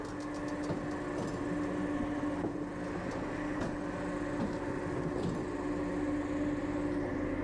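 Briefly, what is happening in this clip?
Japa 700 firewood processor running with a steady hum.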